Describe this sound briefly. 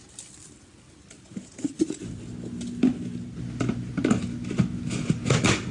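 Scattered clicks and knocks as the bagless upright vacuum's plastic dust canister is handled and emptied.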